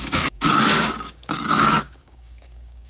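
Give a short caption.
Thick freezer frost being scraped and crunched loose with a metal tool, in irregular bursts of scratchy strokes with short pauses between them. A low steady hum runs underneath.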